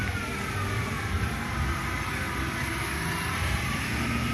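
Motor vehicle engine running with a steady low rumble, and a whine that dips in pitch over the first couple of seconds and climbs back near the end, amid street traffic.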